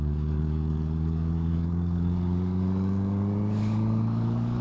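Honda CB650R's inline-four engine pulling in gear under steady throttle, its pitch rising slowly as the motorcycle gathers speed.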